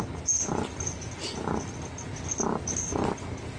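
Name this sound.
cat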